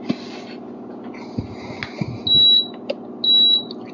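Senville mini-split indoor head beeping twice, two short high beeps about a second apart, as it takes a command sent from the phone app over Wi-Fi.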